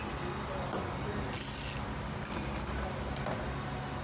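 Metal clicks and clinking from a bearing press and its steel drifts being taken off a bicycle freehub: a sharp click about a second in, then two short jingling rattles and a few lighter clicks, over a steady low hum.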